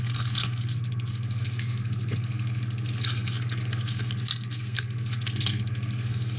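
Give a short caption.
C batteries clinking and clicking as they are handled and fitted into the plastic battery base of a jack-o'-lantern lantern. Scattered small taps.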